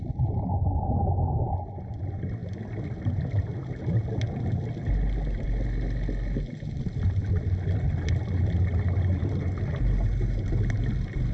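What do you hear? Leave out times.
Underwater sound of a diver breathing through a surface-supplied hookah regulator: long rushes of air and exhaled bubbles over churning water noise, stopping and starting a few times.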